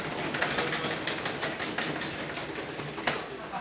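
A class of students drumming their hands on their tables in a drum roll: a dense, steady patter of rapid taps.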